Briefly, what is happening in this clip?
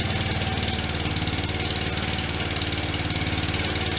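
Farm King MTD 990 garden tractor's 16 hp cast-iron Briggs & Stratton single-cylinder engine idling steadily, warming up after a cold start.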